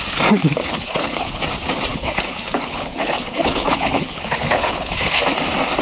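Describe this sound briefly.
Mountain bike rolling down a rough dirt singletrack: the tyres crunch over dry leaves and dirt while the frame and chain rattle over bumps.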